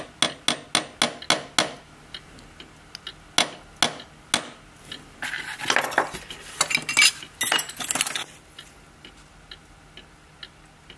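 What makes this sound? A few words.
clock parts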